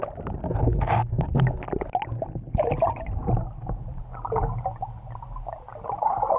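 Muffled sound through a submerged action camera: water churning and bubbling, with scattered short clicks and knocks.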